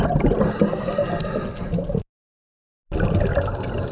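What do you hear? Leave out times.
Underwater sound of a diver breathing.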